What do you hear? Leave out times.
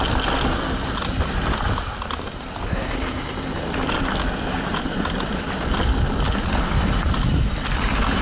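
Mountain bike descending a dirt and gravel trail: wind rumbling on the camera's microphone, with the tyres crunching over the dirt and the bike rattling and clicking over the bumps.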